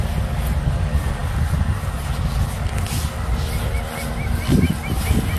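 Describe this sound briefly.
Steady wind rumble on the microphone.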